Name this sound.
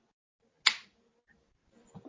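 sigh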